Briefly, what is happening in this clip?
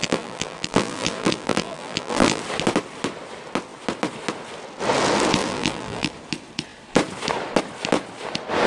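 Aerial fireworks going off in rapid volleys of sharp bangs and crackles.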